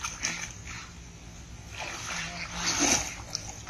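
Shallow pond water splashing and sloshing as a cast net is hauled in by its rope, in a few separate splashes, the loudest about three seconds in.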